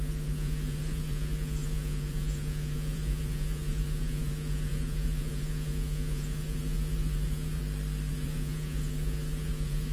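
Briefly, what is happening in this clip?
Steady electrical hum with hiss from a nest-box webcam's microphone, unchanged throughout.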